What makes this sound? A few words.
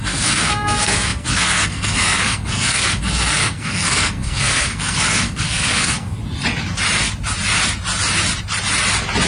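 dough kneading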